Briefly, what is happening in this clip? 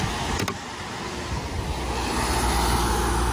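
Plastic retaining clips of a BMW 135i's wing-mirror cap clicking loose as the cap is prised off with a cloth-wrapped flathead screwdriver.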